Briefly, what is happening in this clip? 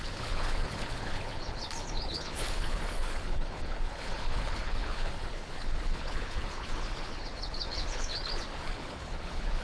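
Wind buffeting the microphone over water lapping against a plastic kayak.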